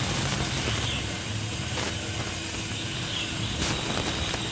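Outdoor garden ambience: a steady hiss of background noise with faint bird chirps twice and a few soft clicks.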